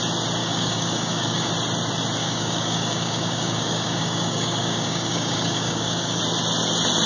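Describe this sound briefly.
International Harvester tractor engine running steadily, driving a grinder-mixer through the PTO as it grinds feed.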